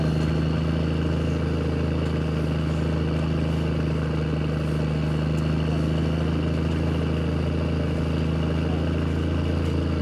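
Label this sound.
engine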